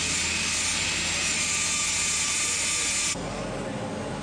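Handheld rotary tool running at high speed with a cutting disc against brass sheet, a steady high whine over grinding noise. About three seconds in it cuts off abruptly and a gas brazing torch's flame hiss takes over.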